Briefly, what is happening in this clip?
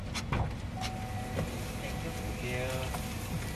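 Road and engine noise inside a moving passenger van's cabin, a loud steady low rumble.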